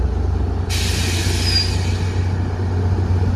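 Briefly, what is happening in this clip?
Tipper truck's diesel engine running steadily while the dump body is raised and its sand load slides out.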